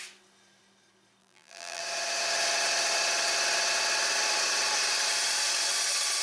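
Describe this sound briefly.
A stationary power tool running quietly, with a few sharp knocks of wood being handled.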